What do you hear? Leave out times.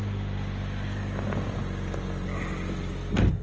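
Mazda CX-3 engine starting from the push button, heard inside the cabin.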